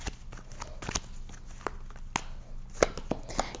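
Tarot cards being drawn from the deck and laid down on a cloth-covered table: a scatter of short clicks, taps and soft slides of card stock.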